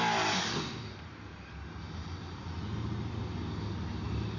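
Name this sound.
truck engine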